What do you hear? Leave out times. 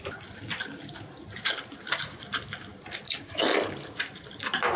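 Close-miked wet chewing and mouth smacks of someone eating braised beef short ribs, many small clicks, with three louder hissing rushes.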